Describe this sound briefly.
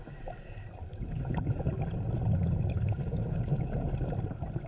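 Underwater sound from a scuba dive.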